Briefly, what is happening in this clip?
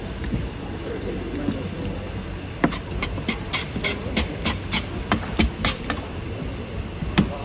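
Steady fish-market background hiss and hum.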